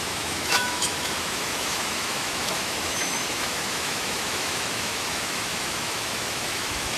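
Ribbon pakoda strips deep-frying in hot oil in a metal wok, giving a steady sizzle. A metal slotted spoon clinks twice against the wok about a second in.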